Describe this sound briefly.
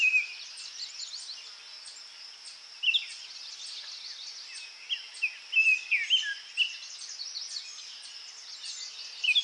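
Birds chirping in short, scattered calls.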